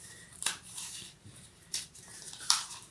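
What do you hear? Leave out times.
Metal knitting needles clicking and scraping against each other as stitches are worked in acrylic yarn: faint, irregular ticks and rustles.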